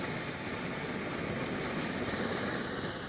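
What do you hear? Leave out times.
Sud Aviation Gazelle helicopter running on the ground during start-up: its Turboméca Astazou turboshaft gives a loud, steady rush with a high whine that climbs slowly in pitch as the engine and rotor spool up.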